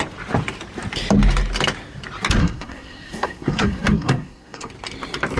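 Glazed front door being opened and pulled shut: a series of sharp handle and latch clicks and knocks, with two heavier thumps between about one and two and a half seconds in.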